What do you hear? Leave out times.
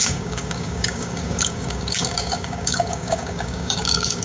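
A man drinking from a glass, with small wet mouth and swallowing sounds and a few light clicks and knocks.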